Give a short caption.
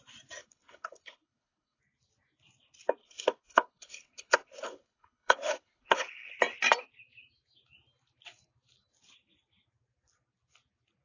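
Meat cleaver chopping through raw chicken and bone onto a wooden cutting board: sharp, irregular chops that come in clusters, with short pauses between.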